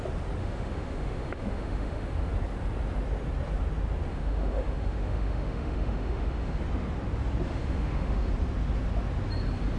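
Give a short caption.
Busy city street ambience: a steady rumble of road traffic, cars and buses passing.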